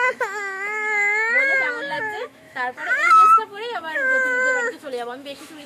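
A young child crying: a long wavering wail of over two seconds, a short louder cry near the middle, then another drawn-out wail.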